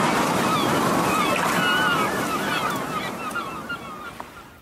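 Many short, quick bird chirps over a steady hiss, the whole fading out to silence about four and a half seconds in.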